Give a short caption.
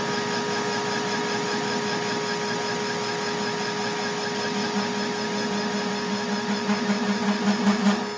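Portable line boring machine turning its boring bar, a steady mechanical whine with the cutter step-facing a welded-up bore face.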